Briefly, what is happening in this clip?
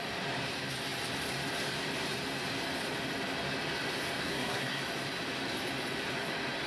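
Hopper cars of a BNSF freight train rolling over a steel deck-girder railroad bridge overhead: loud, steady rumble and clatter of wheels on rail that carries on without a break.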